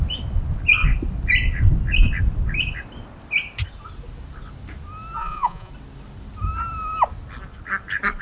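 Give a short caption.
Farmyard poultry calling.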